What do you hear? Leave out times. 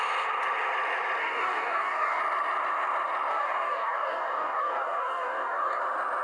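Model railroad locomotive running on the layout.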